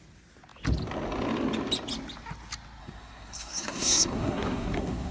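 A door lock and handle click several times in quick succession, then a sliding glass patio door is pushed open along its track, letting in a noisy rush of outdoor air. A brief sharp scraping rush comes about three and a half seconds in, and a single click near the end.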